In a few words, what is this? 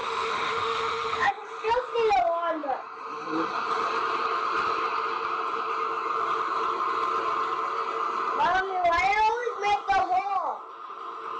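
blender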